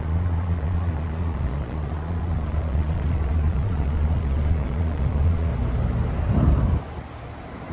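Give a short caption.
Outdoor heat pump units running: a steady low hum of compressor and condenser fan motors under a constant rush of fan air.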